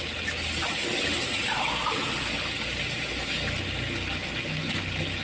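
Pork pieces sizzling and bubbling in adobo sauce in a wok: a steady simmer with faint crackles.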